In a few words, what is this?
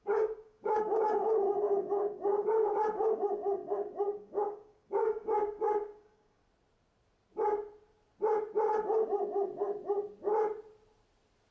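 dog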